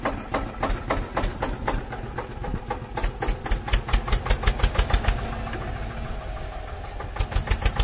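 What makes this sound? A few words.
tractor engine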